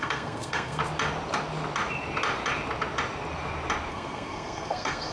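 Sharp, irregular clicks, a few a second, from a tubeless puncture-plug insertion tool forcing a repair strip into a scooter tyre, heard over a faint low hum.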